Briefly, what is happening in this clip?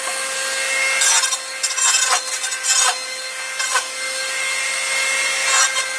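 Jackfruit wood being worked with a power tool: a steady motor whine under rough scraping and rasping, with many sharp knocks and clacks of wood.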